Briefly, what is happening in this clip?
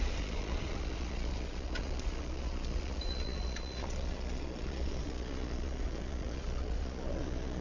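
Fishing boat's engine running with a steady low rumble under a hiss of wind and water.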